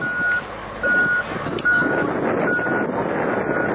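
A vehicle's reversing alarm beeping at an even pace, a little more than one short single-pitch beep a second, five beeps in all, over steady background noise.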